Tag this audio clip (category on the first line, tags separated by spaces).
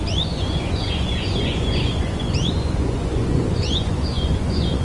Soundscapes > Nature
greattit calm leaves field-recording ambience forest Quercus wind nature birds Pinaceae atmosphere background ambient Oak